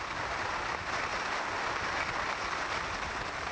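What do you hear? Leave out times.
Skis sliding fast downhill over spring snow: a steady rushing hiss, with wind buffeting the microphone underneath.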